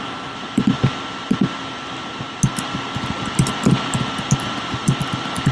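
A few paired clicks, then a run of quick keystrokes typed on a computer keyboard.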